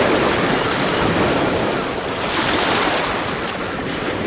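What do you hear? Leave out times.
Surf washing onto a sandy beach, with wind rushing on the microphone.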